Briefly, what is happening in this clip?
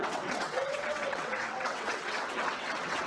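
Audience applauding, a dense steady clapping with a few voices rising from the crowd.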